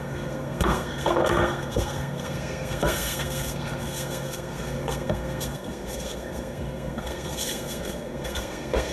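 Hands kneading dumpling dough in a plastic mixing bowl on a countertop, quiet rubbing and handling, with a few sharp knocks about one and one and a half seconds in and smaller ones shortly after.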